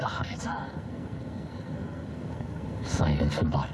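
Speech in Mandarin: one spoken phrase ends just after the start, and a second begins about three seconds in, with a pause between.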